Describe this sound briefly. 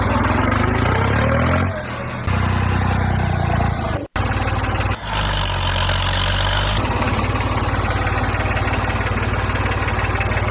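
A motor running loudly and steadily with a deep hum.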